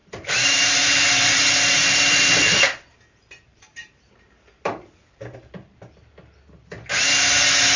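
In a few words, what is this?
drill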